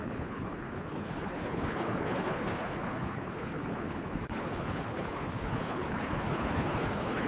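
Ocean surf from a hurricane swell breaking on the shore, mixed with steady wind noise from the stiff offshore wind buffeting the microphone.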